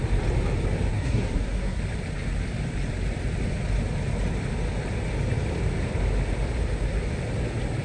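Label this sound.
boat engine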